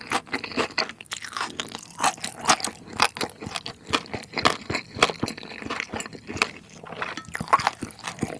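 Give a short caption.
Close-miked chewing and crunching of chewy spicy noodles mixed with raw shredded carrot and vegetables, a steady run of wet crunches and clicks.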